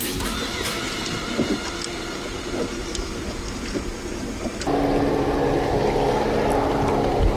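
Electric trolling motor humming steadily on a bass boat, with wind on the microphone. The hum becomes louder and steadier about five seconds in.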